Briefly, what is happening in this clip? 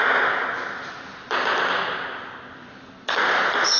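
Table tennis ball being hit back and forth with bats and bouncing on the table through several rallies, each contact a sharp click with a short ring that dies away, in runs broken by pauses between points.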